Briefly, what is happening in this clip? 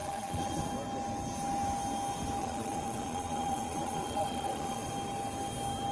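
Steady whine of a jet aircraft engine running on the apron, a constant high tone over rushing noise.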